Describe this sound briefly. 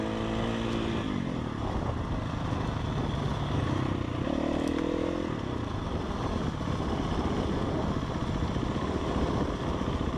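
Dirt bike engine under way, its pitch rising and falling with the throttle.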